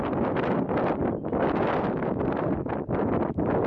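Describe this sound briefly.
Wind buffeting the microphone as a steady, dense rush.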